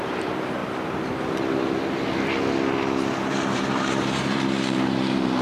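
A passing engine's low, steady drone, growing louder to a peak about five seconds in and fading near the end.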